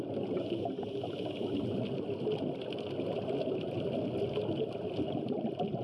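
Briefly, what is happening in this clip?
Steady muffled rush of water recorded underwater on a scuba dive.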